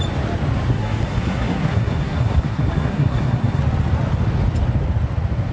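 Street traffic with a steady low rumble of engines as motor scooters, cars and an auto-rickshaw pass close by.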